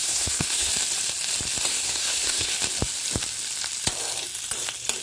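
Chopped garlic, green chilli and curry leaves sizzling in hot oil in a kadai. A steady hiss is broken by scattered sharp clicks as a spatula stirs them.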